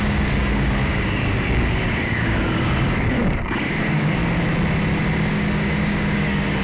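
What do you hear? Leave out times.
Small quadcopter's electric motors and propellers buzzing loudly right at the onboard camera's microphone in flight, a steady high whine over a lower hum.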